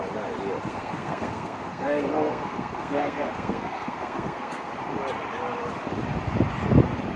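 Outdoor background noise with wind on the microphone and faint voices now and then. A louder low gust of wind comes about six and a half seconds in.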